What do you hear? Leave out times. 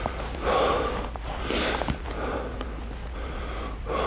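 Skis swishing through deep powder snow, with several soft whooshes over a steady hiss.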